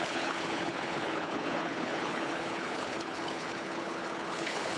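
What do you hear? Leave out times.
Tipper truck's engine running steadily with a constant hum while its hydraulics raise the loaded dump body.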